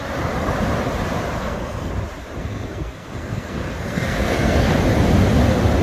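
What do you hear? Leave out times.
Surf breaking on a sandy beach.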